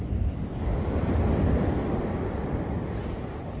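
Sea surf breaking and washing up the beach, a steady rush that swells about a second in and eases toward the end, with wind buffeting the microphone.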